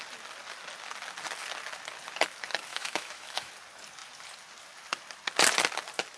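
Steady rain with irregular sharp taps of heavy drops, loudest in a quick cluster about five and a half seconds in.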